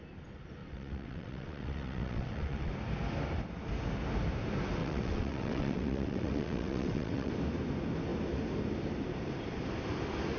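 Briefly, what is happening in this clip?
Freight train of tank wagons and covered goods wagons rolling past close by, its wheels making a steady loud rumbling roar on the rails.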